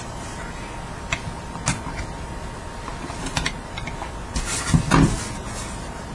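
Crochet hook and yarn being worked stitch by stitch, a soft handling sound with a few light clicks and one sharper knock about two-thirds of the way through.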